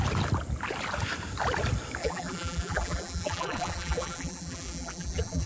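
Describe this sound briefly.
A person wading through shallow lagoon water.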